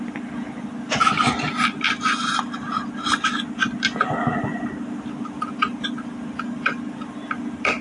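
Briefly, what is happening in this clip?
Small screwdriver scraping and clicking against screws in a small wooden clock case as they are taken out: scattered sharp clicks and short scrapes.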